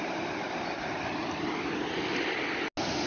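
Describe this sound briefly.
Steady wash of distant ocean surf with wind gusting on the microphone.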